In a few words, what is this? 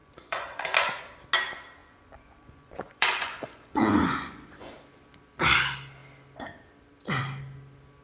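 eating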